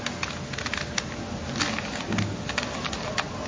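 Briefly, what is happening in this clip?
Layers of a stickerless plastic 3x3 Rubik's Cube being turned by hand: quick, irregular clicking in short runs of several clicks.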